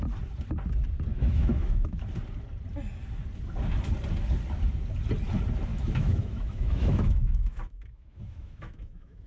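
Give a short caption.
Rustling, knocking and a heavy low rumble as towels are stuffed by hand into a leaking crack in a sailboat's fibreglass hull.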